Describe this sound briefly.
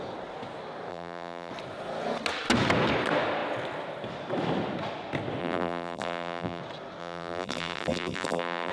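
Skateboard wheels rolling over concrete and wooden ramps, with a steady rolling rumble.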